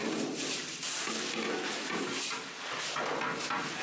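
Rice being tipped into a giant pot of boiling water for tehari, with a steady hiss of steam and cooking noise, and people talking in the background.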